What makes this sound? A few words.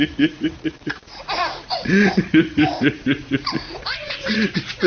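laughter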